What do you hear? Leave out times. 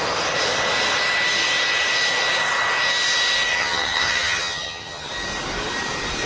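Gulfstream C-20 jet's twin Rolls-Royce Spey turbofans running at taxi power: a steady high whine over a roar.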